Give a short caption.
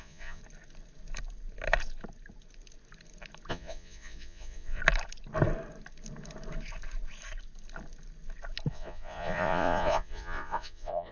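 Muffled underwater sound picked up through a camera housing.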